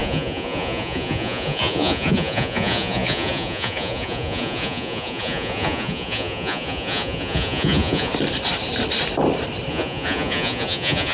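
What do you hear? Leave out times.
Two Keeshonds play-fighting on a tile floor.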